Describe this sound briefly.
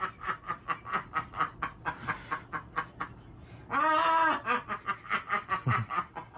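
Elderly woman laughing hard.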